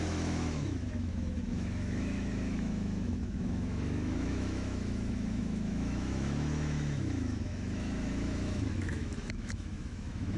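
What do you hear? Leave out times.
ATV (quad bike) engine running at low speed on a rough dirt trail, its pitch rising and falling several times as the throttle is opened and eased off.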